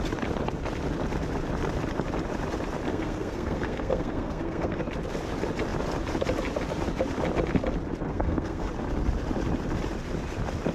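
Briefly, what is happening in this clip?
Fat tires of an electric bike rolling over dry fallen leaves on a dirt trail: a steady rustle and crackle with many small ticks.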